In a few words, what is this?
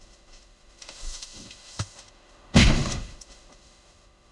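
vehicle collision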